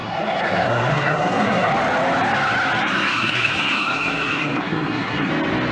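Car engines running with tyres squealing, starting abruptly out of silence.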